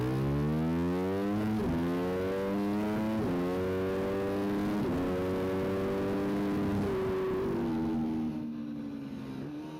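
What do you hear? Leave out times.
Motorcycle engine heard on board at racing speed, its pitch climbing repeatedly as it accelerates and dropping at each gear change, over a heavy rush of wind noise.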